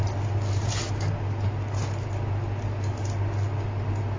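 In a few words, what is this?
plastic wrapper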